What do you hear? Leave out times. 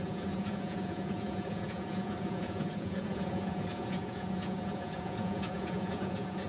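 Combine harvester running steadily as it cuts and threshes ripe paddy: a continuous engine drone with a steady whine from the machinery over it.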